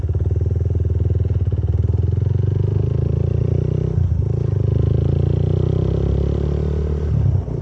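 Motorcycle engine running steadily while riding, heard from on the bike. The engine picks up right at the start, with brief dips in its note about four seconds in and again near the end.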